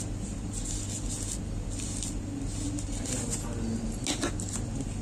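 Paintbrush knocking on the rim of a small pot of varnish: two quick sharp clicks a little before the end and a louder single click just after, as excess varnish is wiped off the brush. Faint brushing ticks and a low steady hum come before them.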